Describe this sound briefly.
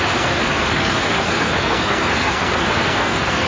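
Cessna 172 single-engine light aircraft in flight: a steady rush of wind and engine noise.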